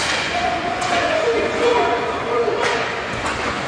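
Indistinct spectators' voices calling out at an ice hockey game, with a few sharp knocks from sticks and puck on the ice.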